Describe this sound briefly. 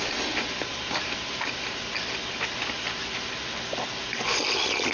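Close-up eating sounds: quiet chewing of fried rice with small mouth clicks.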